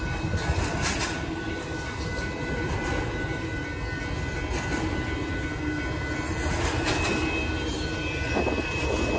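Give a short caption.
Double-stack intermodal freight train rolling past at a grade crossing: a continuous rumble of steel wheels on rail and well cars, with scattered clicks and faint steady high-pitched tones above it.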